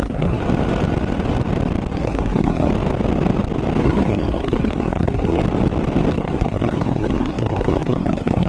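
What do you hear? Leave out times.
Motorcycle cruising at a steady road speed: the engine's running is mixed into heavy wind rush on the camera microphone, the level staying steady throughout.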